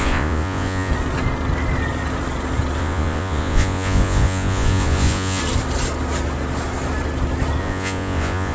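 Steady low hum of a vessel's engine running, with a few light clicks and knocks on deck.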